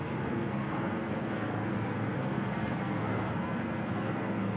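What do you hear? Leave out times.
Steady, even drone of a WW2 bomber's piston engines, a low hum with a slight pulsing beat.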